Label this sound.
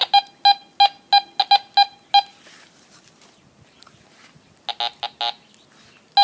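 metal detector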